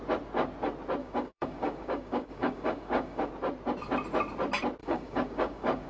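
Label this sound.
steam locomotive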